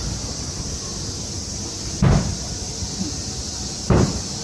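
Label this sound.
body fall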